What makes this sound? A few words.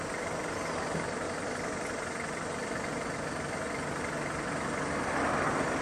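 vehicle engine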